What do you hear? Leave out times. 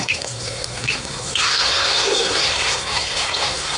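Banana blossom and ground meat patties shallow-frying in hot oil in a wok, sizzling steadily with many sharp little pops.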